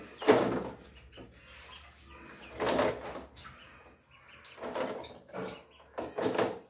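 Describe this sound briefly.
Ducklings splashing and scrabbling in a shallow plastic tub of water.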